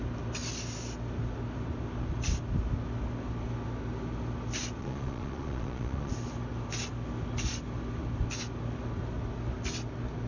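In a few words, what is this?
spray can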